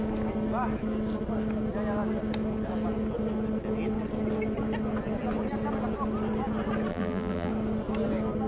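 Scattered voices of players and spectators talking at a distance over a steady low hum and rumble, with no single loud event.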